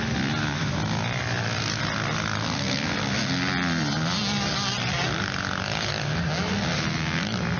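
Several motocross bikes' engines revving, their pitches rising and falling and overlapping as the riders accelerate and back off around the track.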